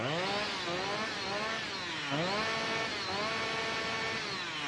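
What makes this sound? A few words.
chainsaw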